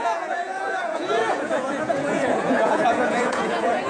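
Crowd of men, many voices talking over one another in a continuous babble.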